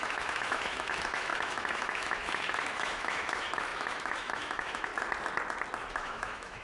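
Audience applauding in a recital room, the clapping thinning out and dying away near the end.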